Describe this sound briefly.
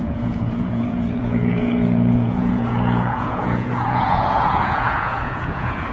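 Street traffic going by.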